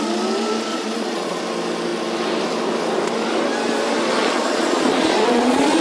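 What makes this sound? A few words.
shovel; crane truck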